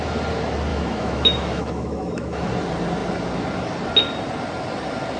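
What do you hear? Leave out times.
Queensland Rail New Generation Rollingstock electric train approaching the platform, its wheels and motors making a steady rumble.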